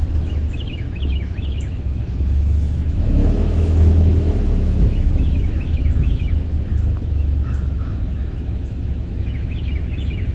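A bird chirping in short quick phrases, three times about four seconds apart, over a steady low rumble.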